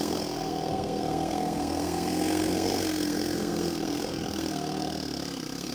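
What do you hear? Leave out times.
Dirt bike engine running under changing throttle, its pitch rising and falling as the rider works through the trail.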